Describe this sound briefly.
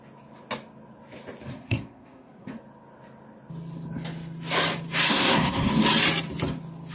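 Bread deck oven running with a steady hum, a few knocks and clatters as the scored baguette goes onto the hot deck.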